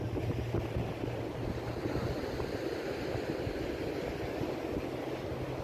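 Sea waves breaking and washing over the shoreline rocks, a steady rushing surf, with some wind on the microphone.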